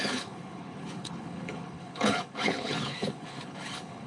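Screws being taken out of a wooden hive wall mount and the mount worked loose by hand: light creaks and clicks, with a sharp knock a little over two seconds in and a smaller one just after.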